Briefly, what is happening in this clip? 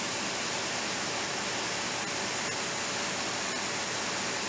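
Loud, steady din of large multi-cylinder diesel generator engines running in a power plant's engine hall.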